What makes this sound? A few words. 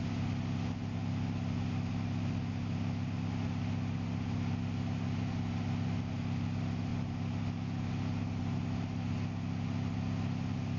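wood chipper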